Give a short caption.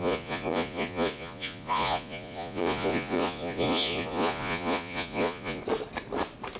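Close-miked eating: crunchy bites and chewing of a dill pickle, many sharp crunching clicks in quick, irregular succession.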